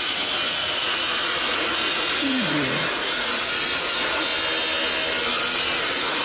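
Electric power saw cutting through metal: a steady, harsh grinding with a high metallic edge that runs without a break.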